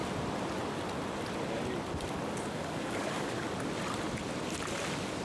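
Surf breaking on a rocky shore: a steady wash of waves.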